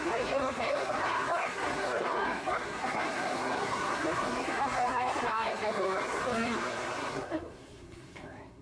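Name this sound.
voices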